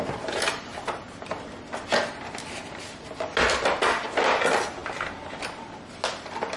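Irregular plastic clicks and knocks as a Roomba 614 robot vacuum's plastic housing is handled and turned over on a stone countertop, with a busier cluster of knocks about three and a half to four and a half seconds in.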